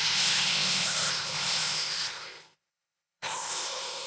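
DeWalt angle grinder with a 40-grit sanding disc grinding on carved wood. Its whine wavers as it is worked over the surface. After a sudden gap of silence under a second long, the whine falls slowly and fades as the disc spins down off the wood.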